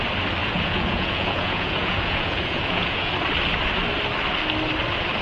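Small waterfall pouring into a rock pool: a steady rush of falling and splashing water.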